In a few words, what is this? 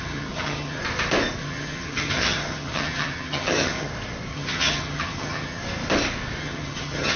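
footsteps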